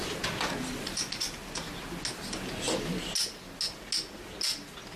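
Clay poker chips clicking and clacking together several times, irregularly, as a player handles a stack of them, over a low background murmur.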